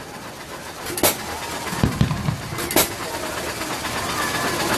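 Aerial fireworks shells bursting overhead: four sharp bangs, one about a second in, two close together near two seconds, and one at three seconds.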